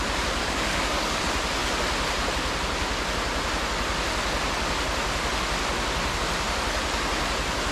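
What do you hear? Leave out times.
A river in flood, swollen and muddy, rushing over rapids: a steady, unbroken rush of white water.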